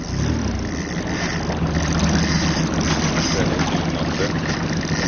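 Boat outboard motor running steadily at low revs, a constant low hum, with a few faint clicks over it.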